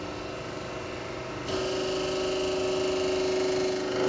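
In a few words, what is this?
machinery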